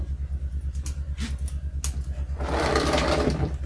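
Scissors snipping shoots and leaves off a young bonsai: a few sharp clicks, over a steady low pulsing hum of about six pulses a second. A louder rush of noise about a second long comes just past the middle.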